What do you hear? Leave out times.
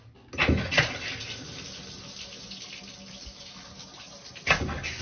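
Water running from the tub spout of a freshly rebuilt Gerber three-handle tub/shower valve and splashing into the bathtub, turned on to test the repair.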